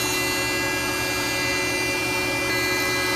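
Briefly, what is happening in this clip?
Jointer motor running steadily while a walnut cutting-board blank is pushed on edge across the cutterhead.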